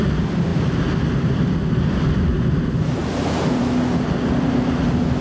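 Steady rush of wind on the microphone and sea water washing past the hull of a 60-foot open racing sailboat under sail, heaviest in the low end. A faint steady hum joins about two-thirds of the way through.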